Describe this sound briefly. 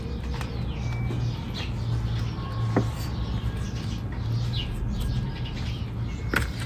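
Small birds chirping over and over in short high notes, above a low steady hum.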